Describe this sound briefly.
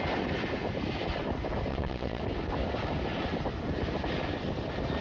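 Jet airliner engines running.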